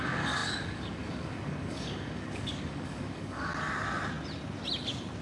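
A crow cawing twice, a harsh call at the start and another about three and a half seconds in, with small birds chirping briefly in between.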